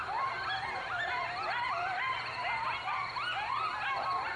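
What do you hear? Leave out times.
Many animals calling at once: a dense chorus of high, overlapping whining calls, each gliding up and down, with no break.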